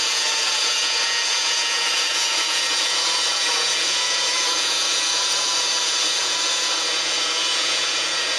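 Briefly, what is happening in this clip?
Zip line trolley pulleys running down a steel cable.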